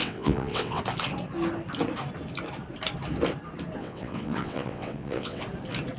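People eating with their hands: chewing and lip-smacking, with many small wet clicks as fingers work rice on steel plates.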